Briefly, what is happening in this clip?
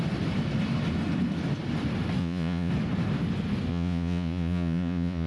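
Freight train of covered hopper wagons rolling past close by: a steady, loud noise of steel wheels running on the rails.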